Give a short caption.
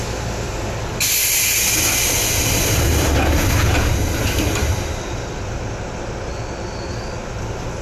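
Seibu 2000 series electric train running, heard from inside the car as a steady low rumble of wheels on rail.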